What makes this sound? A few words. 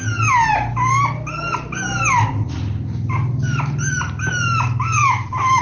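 puppy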